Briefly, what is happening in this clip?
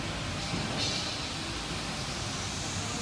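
Laser cutting machine cutting 10 mm stainless steel plate: a steady rushing hiss of gas at the cutting head.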